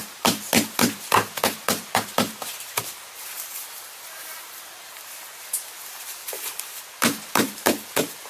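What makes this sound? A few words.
pouring water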